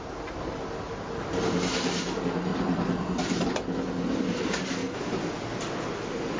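Running noise of a moving Amtrak Superliner train heard from inside the cars: a steady rumble and hiss with a low multi-tone hum. It grows louder for a few seconds, from about a second in, with sharp clicks and clatter as the passage through the door between cars is crossed.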